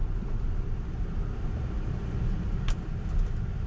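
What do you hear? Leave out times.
Steady low road rumble and tyre noise inside the cabin of a Tesla Model X 100D electric SUV driving at city speed.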